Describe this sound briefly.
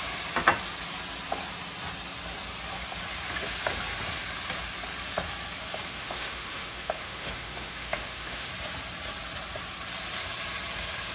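Soy sauce hitting a hot frying pan of sautéed tomatoes and onions.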